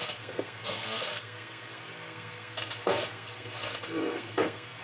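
Short scrapes and light knocks from a paintbrush and craft tools being handled on a work table, over a steady low hum.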